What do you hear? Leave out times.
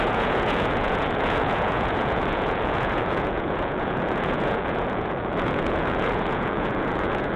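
Wind buffeting the microphone of a camera on a moving bicycle.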